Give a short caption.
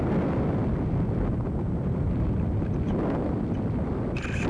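Wind buffeting the microphone of a kite-lifted camera rig.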